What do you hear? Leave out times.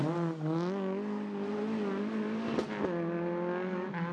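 Opel rally cars driving hard past the roadside, one after another. Their engines rev up through each gear, drop sharply at each shift, and fade and return as each car passes.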